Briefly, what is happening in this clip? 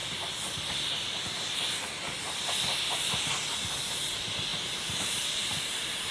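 Steam locomotive hissing steam steadily, with brief louder gusts now and then.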